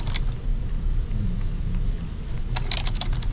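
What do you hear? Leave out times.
Typing on a computer keyboard.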